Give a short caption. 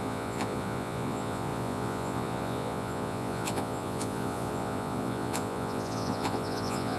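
Scattered sharp clicks and taps from a handheld camera being handled and zoomed, over a steady low outdoor hum.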